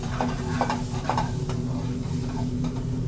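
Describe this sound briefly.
Metal spoon stirring and scraping potatoes through curry sauce in a sizzling aluminium frying pan on high heat.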